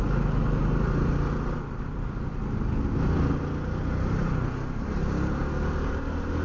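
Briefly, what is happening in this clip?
Small motorcycle engine running at road speed under a steady rush of wind noise, the engine note rising and falling with the throttle.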